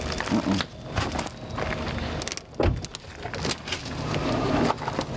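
Scattered knocks and clicks from hands working on car parts, with one sharper knock about two and a half seconds in, over a faint steady low hum.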